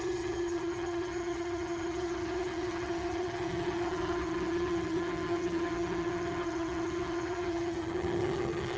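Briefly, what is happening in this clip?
Tricopter's three brushless motors (F80-1900KV on 4S, three-blade 6x4.5 props) whining steadily in flight.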